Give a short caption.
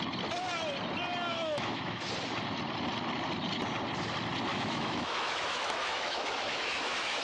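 Soundtrack of a film fistfight.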